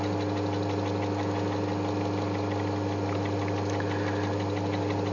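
Small metal lathe running free between cuts: a steady motor hum with a faint, regular ticking from the spinning drive.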